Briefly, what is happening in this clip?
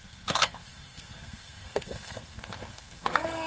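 Vegetables frying in oil in a pan over a wood fire.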